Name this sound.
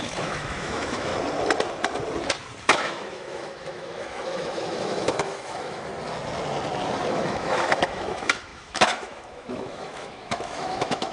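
skateboard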